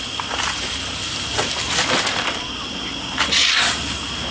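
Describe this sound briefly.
Shovel digging into a pile of wood chips and tossing them into a dump cart.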